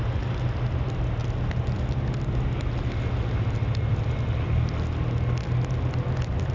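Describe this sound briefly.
Wet snow falling steadily, a dense fine crackling patter on the pop-up tent canopy and plastic sheeting. Under it runs a steady low hum.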